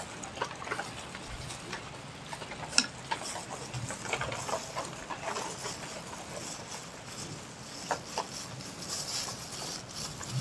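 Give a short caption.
Thin plastic food-prep gloves crinkling as hands scoop and press grated cassava on a banana leaf, with scattered small clicks and taps.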